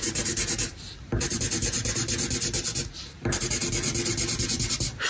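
Coloured pencil scribbling back and forth on paper to fill in boxes of a bar graph: faint, quick, even strokes, about six or seven a second, in three runs with short pauses about half a second in and just past two and a half seconds in.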